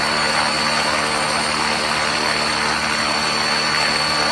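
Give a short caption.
600-size scale RC helicopter in low hover and landing, its rotor and motor running steadily with a high whine.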